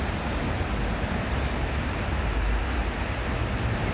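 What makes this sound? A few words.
ice scraper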